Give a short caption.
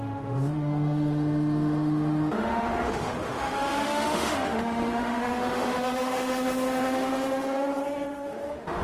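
Honda S2000 F20C engines with cold-air intakes and single exhausts. They run at a steady drone.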